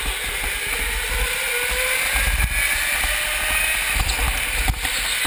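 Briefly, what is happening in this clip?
Go-kart motor heard from onboard, its whine rising in pitch as the kart accelerates out of each corner and dropping off again, several times over. Underneath runs a heavy low rumble, with a few short knocks.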